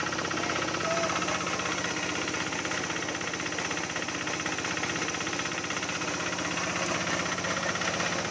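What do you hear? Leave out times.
Kubota single-cylinder diesel engine running steadily, driving a mini portable coffee huller as it husks dried coffee into green beans.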